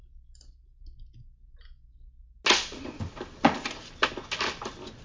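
A few faint clicks in a quiet room. Then, about two and a half seconds in, the sitcom clip's soundtrack starts playing through the computer: a sudden, dense, noisy sound with sharp cracks through it.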